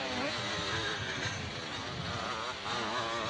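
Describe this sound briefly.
Several motocross dirt bikes racing past, their engines revving up and down in pitch as the riders work the throttle through a corner.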